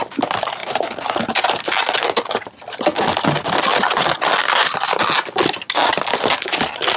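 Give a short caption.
Inflated latex 260 twisting balloons rubbing and squeaking against each other as a twisted-balloon figure is handled and its twists are adjusted.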